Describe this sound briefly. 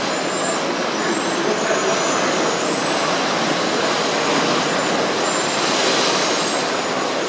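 Ocean surf breaking and washing over the rocks below the cave mouth: a steady, loud rush of water.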